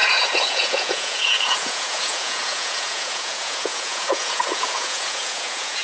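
Steam cleaner's single-hole nozzle hissing steadily as it blasts steam into a car's center console and cup holder to loosen dirt, with a few faint ticks from spattering water.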